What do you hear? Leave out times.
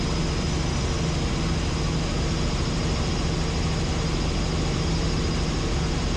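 Helicopter in flight: the engine and rotor run at a steady, loud level, with a thin high whine held constant over a deep throbbing noise.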